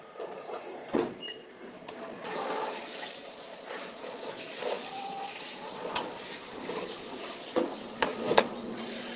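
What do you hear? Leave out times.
A soup spoon clinking and scraping against a ceramic ramen bowl while eating, in a run of short separate clatters and sips.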